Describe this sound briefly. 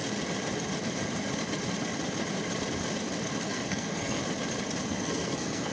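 Rail track car (jigger) running along the line: a steady engine note mixed with the rolling noise of its wheels on the rails, unchanged throughout.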